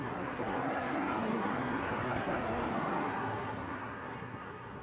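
A car driving past close by: tyre and road noise swelling to a peak and then fading as it goes away.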